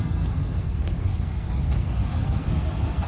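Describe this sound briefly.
Nissan Skyline R32's engine idling steadily.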